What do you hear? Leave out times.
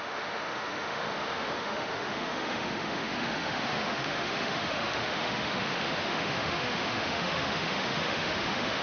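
Steady rush of a mountain stream cascading over rocks, slowly growing louder.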